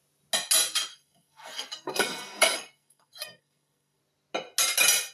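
A serving utensil scraping and clinking against china dinner plates as food is dished up, in four short bursts over a faint steady low hum.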